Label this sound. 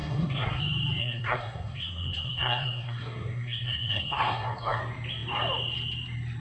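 bird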